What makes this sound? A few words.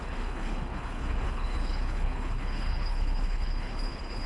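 traffic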